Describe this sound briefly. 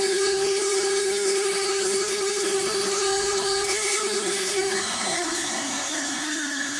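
Home-built central vacuum's two stacked vacuum-cleaner motors running under load during a suction test, a loud steady whine with a hiss.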